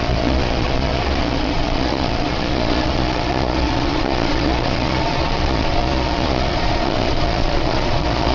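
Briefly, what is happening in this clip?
Meitetsu Mikawa Line electric train running, heard from inside the carriage.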